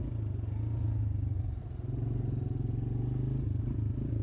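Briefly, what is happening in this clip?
Suzuki DR-Z125 single-cylinder four-stroke engine running as the bike is ridden, the revs rising and falling throughout.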